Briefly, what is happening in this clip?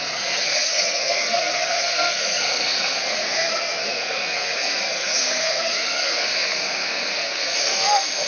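Small radio-controlled cars' electric motors whining around a track, their pitch rising and falling as they speed up and slow down, over a steady reverberant hall din.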